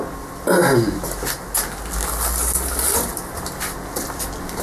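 A single loud cough about half a second in, from a man with a heavy cold, its voiced tail falling in pitch. Faint rustling and clicks follow.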